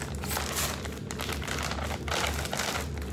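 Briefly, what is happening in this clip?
Plastic packaging crinkling and rustling as it is handled, in a string of short bursts.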